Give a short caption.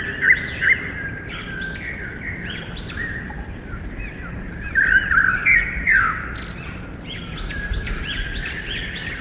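Birds singing.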